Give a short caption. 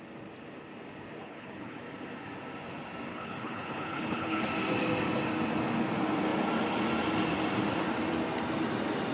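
TransPennine Express Class 397 electric train running into the platform and slowing.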